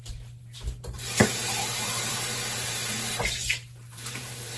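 Kitchen tap turned on about a second in, water running into the emptied soup can to fill it, then shut off near the end. A few knocks of the can against the sink come at the start and end of the running water.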